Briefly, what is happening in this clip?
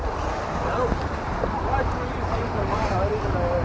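Wind on the microphone and water rushing along the hull of a sailing yacht under way, a steady low rumble, with indistinct voices talking underneath.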